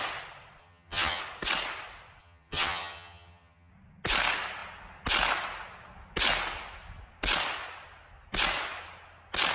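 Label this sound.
rifle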